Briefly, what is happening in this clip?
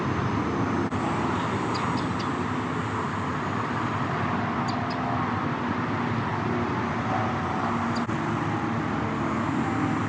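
Steady outdoor background rumble and hiss, with a few faint high ticks.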